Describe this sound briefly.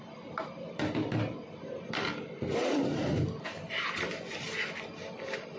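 Newspapers being handled and leafed through.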